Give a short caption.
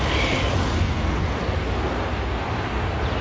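A construction vehicle's engine runs steadily.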